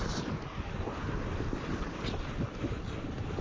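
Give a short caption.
Wind buffeting the microphone of a camera on a bicycle ridden at speed: a steady, fluttering low rumble.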